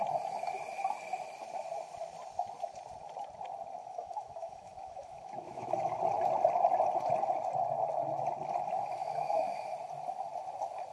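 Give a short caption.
Underwater sound of a scuba diver's breathing.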